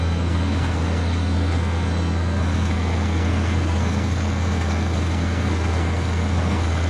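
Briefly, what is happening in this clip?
Tractor engine running steadily under load while powering an International small square baler that is picking up and baling grass hay.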